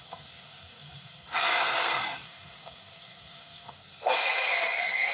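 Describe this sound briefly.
Steam locomotive venting steam.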